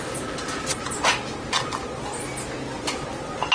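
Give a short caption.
A few sharp taps and knocks.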